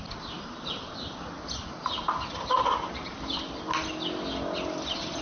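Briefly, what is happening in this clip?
Birds chirping in the background, with a few sharp clicks and knocks from gloved hands handling a cartridge oil filter element.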